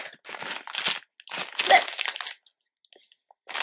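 Plastic snack packaging crinkling and rustling as it is picked up and handled, in a run of bursts, then a short pause, then another brief rustle near the end.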